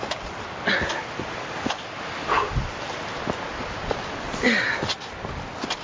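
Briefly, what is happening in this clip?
Running footsteps scrambling up a rocky, leaf-strewn trail, with irregular knocks and rubs of a handheld camera jolting at each stride.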